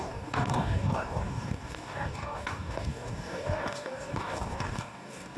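Tennis ball struck by a racket and bouncing on a hard court: a sharp pop about half a second in, then two lighter pops near the end, with faint voices behind.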